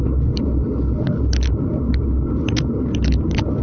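Wind rumbling on the microphone of an action camera on a road bike moving at about 50 km/h, a loud, steady low roar, with scattered sharp clicks several times a second.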